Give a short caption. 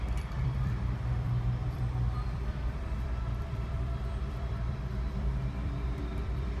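Steady low rumble of a motor vehicle engine running.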